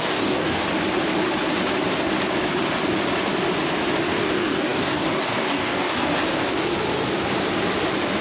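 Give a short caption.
Small mountain stream rushing over rocks and little cascades: a steady, unbroken rush of water.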